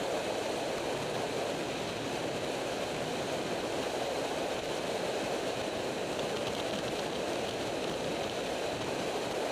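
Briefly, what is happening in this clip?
Steady rush of wind and road noise on a motorcycle-mounted camera as a Triumph Street Triple rides at constant road speed, with no change in pace.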